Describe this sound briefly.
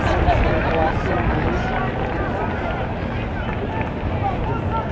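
Stadium crowd noise: many spectators' voices overlapping in a steady murmur, easing a little in loudness.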